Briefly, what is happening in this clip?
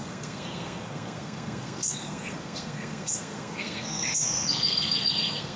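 Birds chirping and trilling in a looped ambience track.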